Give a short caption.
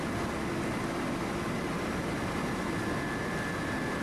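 Steady rushing air of a compressed-air paint spray gun spraying in a paint booth, with a thin steady whine running through it.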